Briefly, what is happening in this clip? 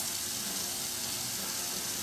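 Hot water running steadily through a grain bag and draining into a stockpot of stout wort, an even rush of water with no breaks.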